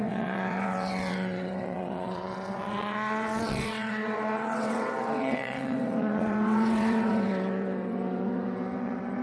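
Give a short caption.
Several Birkin Seven sports car engines running hard around the circuit, their pitch climbing through each gear and dropping at every shift, with more than one car heard at once.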